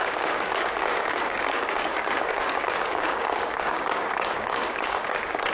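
An audience applauding: many hands clapping steadily.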